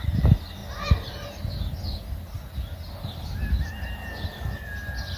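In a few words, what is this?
birds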